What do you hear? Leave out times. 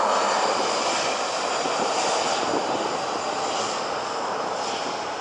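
Boeing 737-800 jet engines (CFM56-7B turbofans) running at taxi power as the airliner rolls past: a steady jet roar that builds.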